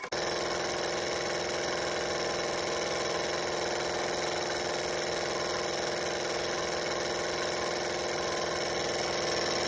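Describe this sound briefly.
Jensen 25GR toy steam engine running fast under steam, driving a small generator, with a rapid, even ticking chuff.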